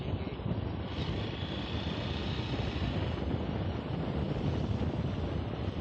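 Wind buffeting the microphone of a camera riding on a moving Hero Xpulse 200 motorcycle, a loud, uneven low rumble, with the bike's single-cylinder engine running underneath.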